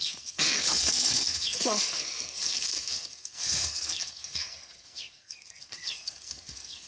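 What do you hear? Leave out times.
Checkered Giant rabbits mating on straw in a wooden hutch: scuffling and rustling in the straw, with loud bursts of handling noise against the phone's microphone.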